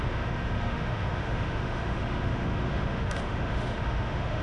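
Steady outdoor background rumble, with a few faint short clicks starting about three seconds in.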